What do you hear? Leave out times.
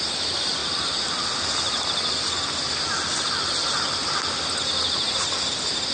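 Insects chirring steadily in a faint, high, even band.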